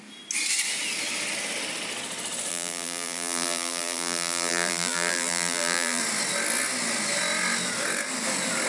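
KTM Duke 125's single-cylinder four-stroke engine starting suddenly about half a second in and then running, its pitch rising and falling a few times in the second half as the throttle is blipped.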